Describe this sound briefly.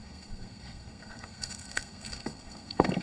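A raw tomahawk ribeye being handled on a wooden cutting board: scattered light knocks and clicks.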